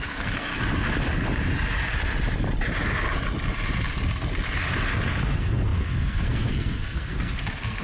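Wind buffeting the microphone of a handlebar-mounted camera on a mountain bike descending a dirt trail, over a steady rumble of tyres rolling on dirt.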